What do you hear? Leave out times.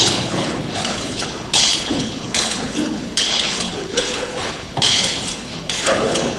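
Irregular knocking and clattering, sharp and close together.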